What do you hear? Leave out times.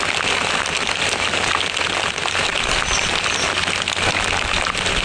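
Steady, even hiss of water, like rain falling or a stream rushing, with no break.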